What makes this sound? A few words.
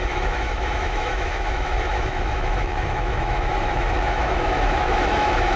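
rocket engine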